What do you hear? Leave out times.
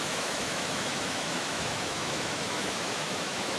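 A tall waterfall's falling water, a steady, even rush that does not change.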